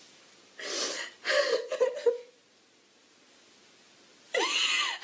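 Gasping sobs and wavering cries of grief, in two bouts about half a second in and near the end, with a quiet pause between.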